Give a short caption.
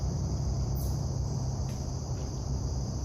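Steady insect chorus, a constant high-pitched trill, over a low rumble, with a few faint clicks.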